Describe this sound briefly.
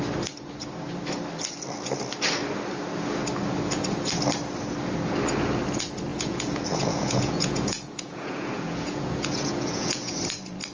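Grooming shears snipping a dog's facial hair: crisp, irregular snips, a few at a time with short pauses, over a faint steady hum.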